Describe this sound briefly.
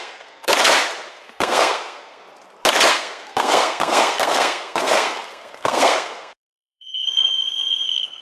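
Strings of gunshots, single shots and quick bursts of several, each crack ringing off with a short echo.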